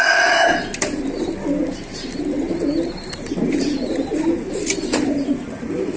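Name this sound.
rooster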